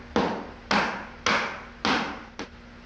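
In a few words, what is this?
mallet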